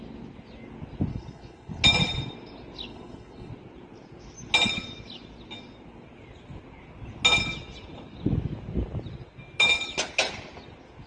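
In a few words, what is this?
crossing bell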